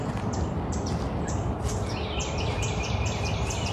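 High chirping calls repeating several times a second, with a faster pulsing trill joining about halfway through, over a steady low rumble.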